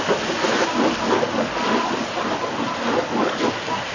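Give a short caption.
Chopped tomato and onion frying gently in an earthenware clay cazuela, a soft crackling sizzle, with a wooden spoon stirring and scraping against the clay. A few sharp clicks stand out, one of them near the three-quarter mark.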